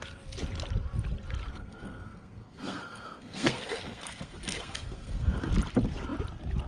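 Water splashing as a large hooked fish thrashes at the surface beside a kayak and a landing net is pushed through the water around it. The splashing comes in bursts, one sharp splash a little before the middle and more through the second half, over a low rumble of wind and handling.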